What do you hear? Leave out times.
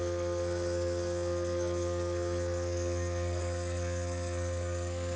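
Vibratory stress relief exciters, electric motors clamped to a welded steel plate, running and shaking the plate, a loud steady hum and buzz. This is the plate being vibrated to relieve the welding stresses.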